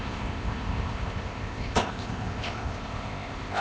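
A vertical form-fill-seal packing machine runs with a steady low hum. It gives one sharp clack about two seconds in, and a voice begins just at the end.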